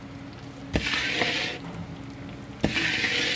Twenty cents winter melon tea 兩角銀冬瓜茶 - Stirring an cooking
Shop owner stirring and cooking the winter melon. 老闆攪拌熬煮冬瓜